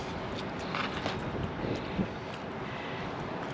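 Steady outdoor background noise with wind on the microphone, and a few faint, short sounds about half a second in.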